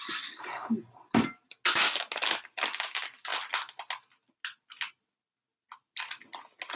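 A packet of ground white sesame seeds rustling and crinkling as it is handled and folded shut, in irregular bursts. A single sharp knock sounds about a second in.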